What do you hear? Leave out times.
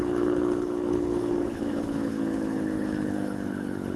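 Motorcycle engine heard from the rider's seat: the pitch falls as the bike slows, with two short louder blips along the way.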